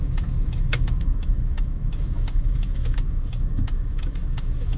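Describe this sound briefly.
Car cabin road noise while driving slowly: a steady low rumble of tyres and engine.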